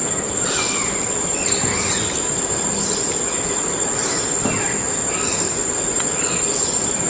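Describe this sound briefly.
Steady, high-pitched insect chorus.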